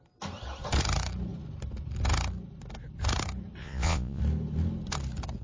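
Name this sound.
truck exhaust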